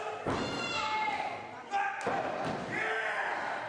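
A wrestler's body slammed onto the wrestling ring's canvas mat, a loud thud about half a second in, followed by another impact around two seconds in, with shouting voices around them.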